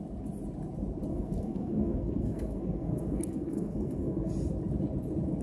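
Airbus A320 cabin noise while taxiing: a steady low rumble of the engines at idle and the wheels rolling on the taxiway, with faint scattered clicks and rattles.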